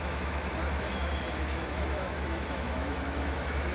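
A woman speaking over a steady low rumble and general background noise.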